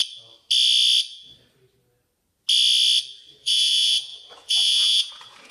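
Fire alarm horn strobe sounding in the temporal-three evacuation pattern: half-second horn blasts, three to a group with a pause of about a second and a half between groups, after being set off from a pull station.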